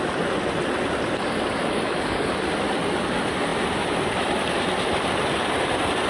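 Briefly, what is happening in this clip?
Swollen stream rushing steadily, its flow raised by heavier snowfall further up the mountain.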